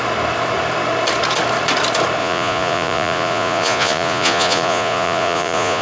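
A small machine running with a steady hum, with sharp clicks coming in small irregular clusters over it.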